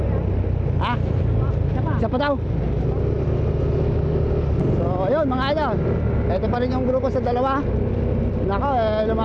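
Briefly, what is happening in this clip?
Steady low rumble of wind and a motor on a camera moving along the road.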